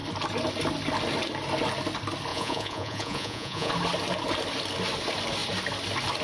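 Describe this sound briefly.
Kitchen tap running hard into a stainless steel bowl of water in a steel sink, a steady splashing rush that starts abruptly.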